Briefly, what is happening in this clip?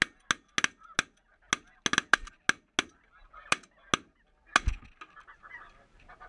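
Snow goose calls.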